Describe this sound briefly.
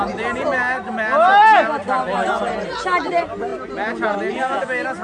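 Men talking together in conversation.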